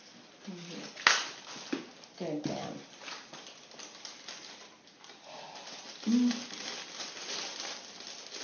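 Clear plastic and cellophane gift-basket bags crinkling and rustling as they are handled, with a sharp crackle about a second in as the loudest moment, and brief murmured voices.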